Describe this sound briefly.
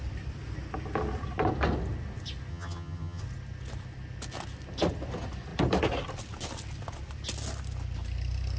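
Plywood boards being set down and shifted on a steel diamond-plate trailer deck: a handful of knocks and scrapes.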